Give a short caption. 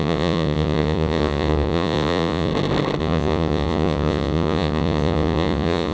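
Sport motorcycle engine running at road speed, its pitch stepping up and down several times as throttle and gears change, under a loud steady rush of wind on the onboard camera's microphone.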